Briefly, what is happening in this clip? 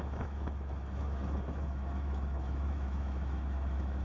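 Auto-rickshaw engine running as the three-wheeler drives along a road, heard from inside the open passenger cabin as a steady low drone with road and wind noise.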